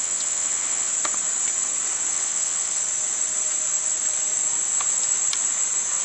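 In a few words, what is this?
insects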